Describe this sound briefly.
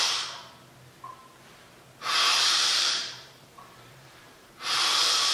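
A man breathing hard and forcefully while curling a heavy barbell.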